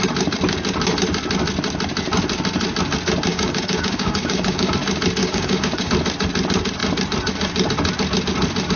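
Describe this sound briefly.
Vintage straight-stitch treadle sewing machine running steadily, its needle mechanism ticking rapidly as it stitches free-motion embroidery through hooped fabric.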